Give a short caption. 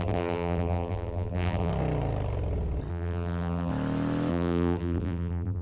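Harley-Davidson Road Glide Special's V-twin engine and exhaust, heard through both the stock mufflers and Tab Performance Zombie slip-on mufflers, in a run of edited clips of revving and ride-bys. The pitch climbs and falls with throttle and gear changes, and the sound jumps abruptly several times where one clip cuts to the next.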